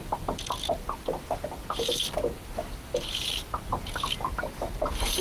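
Fly line being stripped in by hand in short pulls while a hooked trout is played, each pull a brief hiss about once every second or so. Light irregular clicks and slaps of water run between the pulls.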